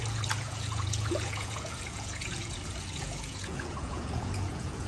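Hot-spring foot bath water trickling and lapping, with scattered small splashes and drips over a steady low rumble.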